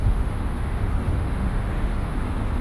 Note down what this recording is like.
in the Park, Thunder, Traffic sound, ducks